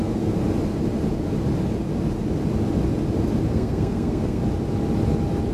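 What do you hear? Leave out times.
Cabin noise of an Airbus A350-900 climbing away after takeoff: the Rolls-Royce Trent XWB engines' steady roar with a faint steady whine, heard from a window seat over the wing, slowly growing louder.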